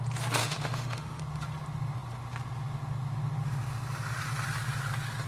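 Steel concrete edging tool scraping along the edge of a freshly poured concrete slab: one short scrape about half a second in and a longer scrape near the end. A steady low hum runs underneath.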